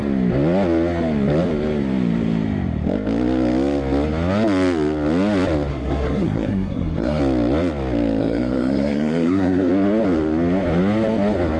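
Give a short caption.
Motocross bike engine heard from on board, revving up and down continuously as the throttle is worked.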